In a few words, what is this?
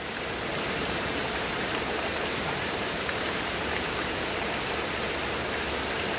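rain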